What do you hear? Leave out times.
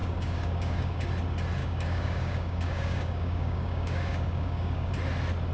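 KFI Stealth 4500 electric winch on a Polaris RZR XP Turbo running steadily under heavy load, reeling in its line as it drags a full-size pickup truck. It makes a continuous low hum with a faint whine above it.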